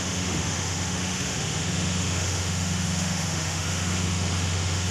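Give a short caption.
Steady machinery noise: a constant low drone with a hiss above it, unchanging throughout.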